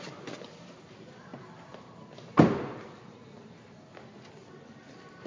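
A car door shutting with a single solid thump about two and a half seconds in, with a few light clicks around it.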